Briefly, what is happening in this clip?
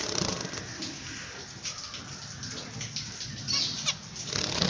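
Zebra finches shaking and fluffing their damp feathers after a bath, with irregular bursts of feather rustling and wing flutters.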